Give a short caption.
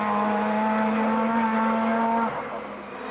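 Hillclimb-tuned VW Polo G40's 1.4-litre four-cylinder engine held at high revs under full throttle, its pitch climbing slowly as it pulls through a gear.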